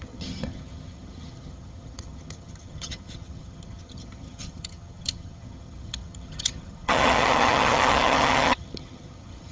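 Heat gun blowing hot air to soften the frame protector's adhesive: a steady loud rush with a low hum, switched on about seven seconds in and cutting off sharply after about a second and a half. A few faint ticks come before it.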